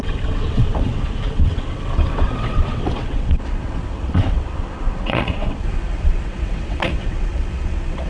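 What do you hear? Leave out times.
Tap water running and splashing into a plastic bowl in a steel sink as potatoes are rubbed clean by hand, with many knocks and clatters. Later, a few separate sharp knocks as the potatoes are put into an enamel pot.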